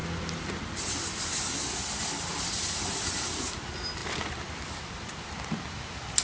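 A steady hiss that starts about half a second in and stops abruptly nearly three seconds later, over a faint low hum.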